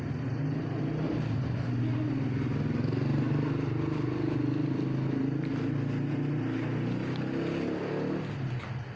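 A motor vehicle's engine running with a steady low hum, fading away near the end.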